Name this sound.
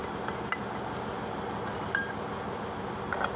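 metal parts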